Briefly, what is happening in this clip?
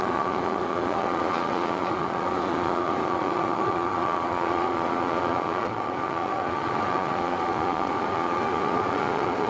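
Seibu New 101 series electric train running at steady speed, heard inside its leading motor car: a constant whine from its very loud traction motors over wheel-on-rail noise.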